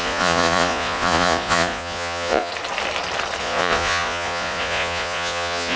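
A wooden spoon stirring a simmering enamel pot of chicken and vegetables, knocking against the pot several times in the first two seconds, with one more click a little later. A steady sizzle and bubbling from the pot runs underneath.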